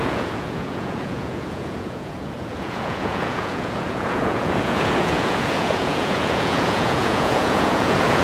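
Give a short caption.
Wind gusting over the microphone: a rushing noise that swells and fades several times.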